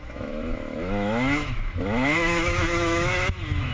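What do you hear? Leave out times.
Motocross bike engine, heard from the rider's helmet camera, revving up hard and dropping again over and over as the rider accelerates, shifts and shuts off around a dirt track, with a rushing noise and occasional clatter under it.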